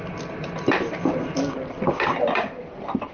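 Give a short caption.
Irregular metallic clatter of a ladle and utensils knocking against a large cooking pot and a metal baking tray as chunks of cooked meat are moved across.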